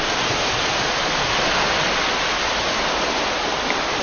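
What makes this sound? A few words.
ocean waves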